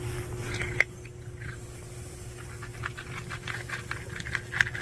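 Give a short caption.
A cat crunching dry kibble from a plastic tray.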